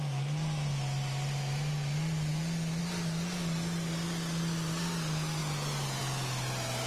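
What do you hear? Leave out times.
Turbocharged International Harvester diesel super farm pulling tractor running hard under load as it pulls the sled.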